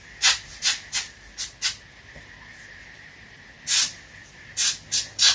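Small scissors snipping the lace of a lace-front wig along the hairline. There are about ten short, crisp snips: a quick run of six, a pause of about two seconds, then four more.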